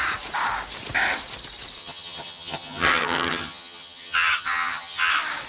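An impala herd giving a string of short alarm snorts, about one every half second with a pause midway, a sign the herd has sensed a predator.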